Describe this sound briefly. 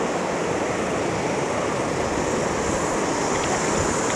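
Steady, even rush of a shallow, clear stream's flowing water.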